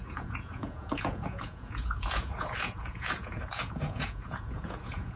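Close-miked biting and chewing of extra-crispy fried battered seafood: a faint, irregular run of sharp crunches as the batter breaks in the mouth.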